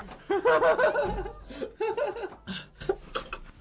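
A man laughing hard in two bouts, with a few short clicks near the end.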